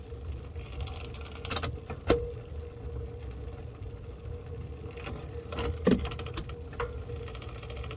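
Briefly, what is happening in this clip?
Bicycle chain turning on the chainrings while a Shimano Dura-Ace AX front derailleur is shifted back and forth by its down-tube lever: a steady running whir, short rasping stretches as the chain is pushed across, and sharp clicks and clunks several times as it drops onto a ring.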